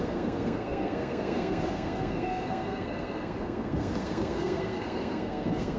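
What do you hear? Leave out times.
Hong Kong double-decker electric tram running along street track, heard on board: a steady rumble of steel wheels on rail with high wheel squeal that comes and goes.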